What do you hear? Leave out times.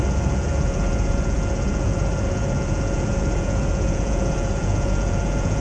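Zeppelin NT airship's engines and propellers droning steadily, heard inside the gondola. The drone is a steady low rumble with two steady tones above it.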